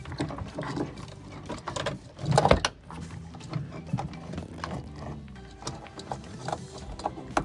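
Car wiring harness and its plastic connectors being handled and fed through a trunk-floor opening: irregular clicking and rustling, with a louder rustle and scrape about two and a half seconds in.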